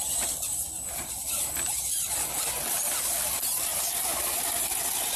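Electric motor and gear drive of an RC scale rock crawler whining as the truck crawls down a log ramp onto rock, getting louder about two seconds in.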